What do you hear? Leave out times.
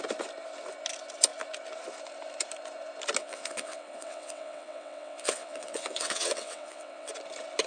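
Plastic food storage containers with push-button lids being unpacked.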